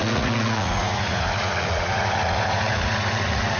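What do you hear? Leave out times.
Two-rotor drone (duocopter) with its two motors and propellers spinning up.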